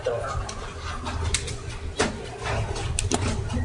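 A few short, sharp computer clicks from a mouse or keyboard as a website search is run, over a steady low hum.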